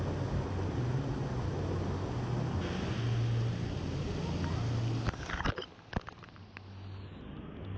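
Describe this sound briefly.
Rushing, splashing water from a water-park splash pad, with wind buffeting the microphone.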